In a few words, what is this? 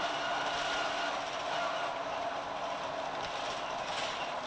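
bus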